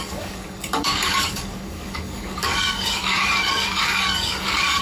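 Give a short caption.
A metal spoon stirring and scraping around a stainless steel saucepan of vinegar and sugar, dissolving the sugar for a pickling brine.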